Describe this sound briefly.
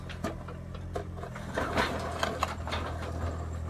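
Mini crawler excavator's diesel engine running steadily as the machine walks down steel loading ramps off a truck bed, with repeated clanks and knocks as its tracks and bucket meet the ramps and the ground.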